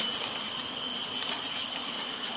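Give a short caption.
Nylon tie-down strap being threaded and pulled around a spare knobby tyre strapped to a motorcycle's front: a few short rustles and knocks of webbing and buckle.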